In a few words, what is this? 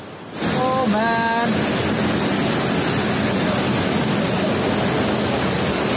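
stream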